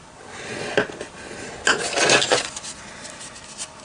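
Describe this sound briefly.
Scoring stylus tapping and scraping along the groove of a scoring board as card stock is scored.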